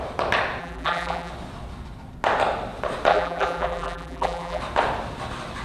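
Chalk writing on a blackboard: a series of short, scratchy strokes and taps, with a brief pause a little after two seconds in.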